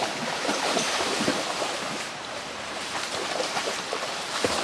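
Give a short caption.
A dog swimming and splashing in a river.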